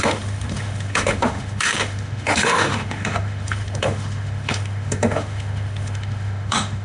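A spoon stirring chicken pieces through thick masala in an aluminium pressure-cooker pot, with irregular scrapes and knocks against the pot that stop about six and a half seconds in.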